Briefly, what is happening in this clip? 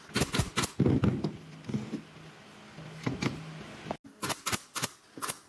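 Pneumatic nail gun and bar clamps working on a softwood frame.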